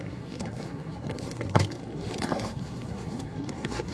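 Small fishing boat while a gill net is pulled in: a steady low rumble with scattered knocks and taps, the loudest about two seconds in.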